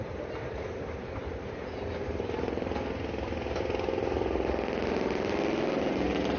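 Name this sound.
aircraft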